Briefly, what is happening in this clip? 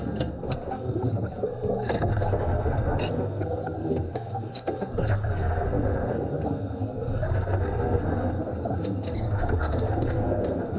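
A diver's breathing underwater.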